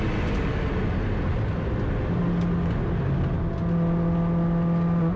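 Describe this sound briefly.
Supercharged Mazda MX-5's four-cylinder engine driven hard on track, heard from inside the cabin. The engine note climbs in pitch and drops back several times as the car pulls through the gears and lifts for corners.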